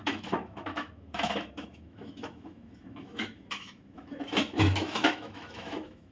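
Aluminium baking tray and kitchenware being handled on a counter: an irregular run of clinks and knocks, loudest about four and a half seconds in.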